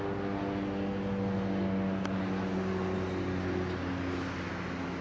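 Road traffic on the highway: a heavy vehicle's engine running at a steady pitch as it drives past, fading near the end.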